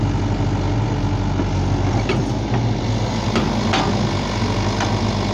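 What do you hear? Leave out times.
SANY SY80 excavator's diesel engine running steadily as the machine digs, with a few sharp knocks from the working bucket and arm.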